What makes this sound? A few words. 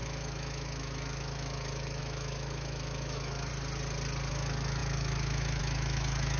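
lawn tractor engine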